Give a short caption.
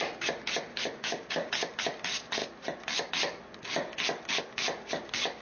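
Chef's knife thinly slicing a half onion on a cutting board.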